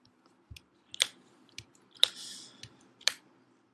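Sharp clicks and knocks close to the microphone, three loud ones about a second apart with fainter ones between, and a short rustle after the second.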